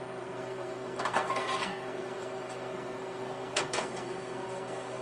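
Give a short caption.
Metal trays of lemon balm clinking and scraping as they are slid onto the shelves of a Harvest Right home freeze dryer.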